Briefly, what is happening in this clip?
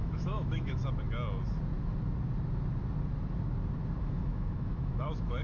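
A 2022 Volkswagen Golf GTI's turbocharged 2.0-litre four-cylinder under full throttle through its 7-speed DSG, heard from inside the cabin over heavy road and wind noise.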